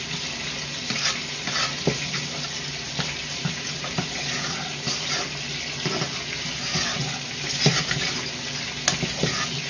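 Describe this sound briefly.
Wooden spoon stirring chickpea rice in a saucepan, with scattered scrapes and knocks against the pot, over a steady sizzle of salmon frying in the pan beside it.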